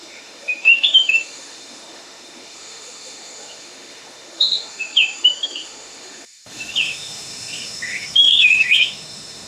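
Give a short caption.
Flame-throated bulbul singing.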